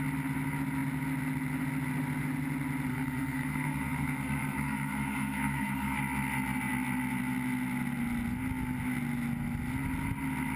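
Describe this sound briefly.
Tricopter's electric motors and propellers whining steadily in flight.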